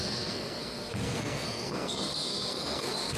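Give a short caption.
Futsal match on an indoor hard court: players' shoes squeak in short, high chirps again and again, and the ball is kicked and bounces with sharp knocks, all echoing in the large hall.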